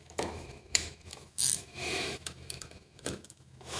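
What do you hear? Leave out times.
Metal parts and hand tools clicking and knocking against the aluminium valve body of a ZF 6HP28 automatic transmission as it is taken apart, in a string of sharp separate clinks.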